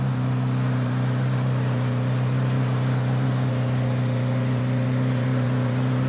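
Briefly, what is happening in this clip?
Corvette C8 Z06's 5.5-litre flat-plane-crank V8 idling steadily as the car creeps down the carrier's ramps under its own power.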